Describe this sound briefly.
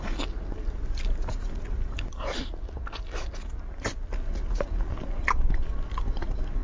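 Close-up mouth sounds of eating a soft, chewy chocolate cream cake with a cocoa filling: bites, chewing and lip smacks, irregular and repeated throughout.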